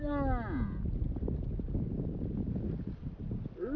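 Wind rumbling steadily on the phone's microphone at the water's edge, with a drawn-out, pitch-bending voice for about the first second and again just before the end.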